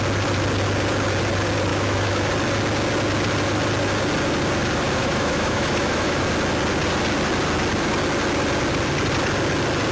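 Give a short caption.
Trail motorcycle engine running at low, steady speed as it picks its way along a rough lane.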